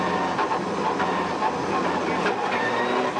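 Rally car heard from inside the cabin at speed on a snow-covered stage: the engine running under load with tyre and road noise, and scattered knocks and rattles from the body.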